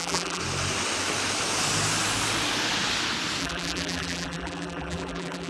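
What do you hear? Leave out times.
Bicycle riding on a wet, slushy road.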